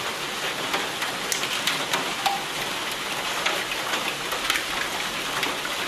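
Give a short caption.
Steady rain falling, with close individual drops striking.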